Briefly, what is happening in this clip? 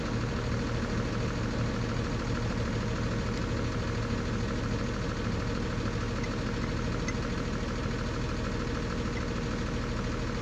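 An engine idling steadily, with no change in speed.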